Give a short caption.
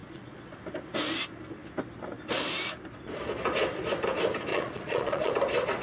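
Block plane shaving the edge of an oak plywood panel with quick rasping strokes.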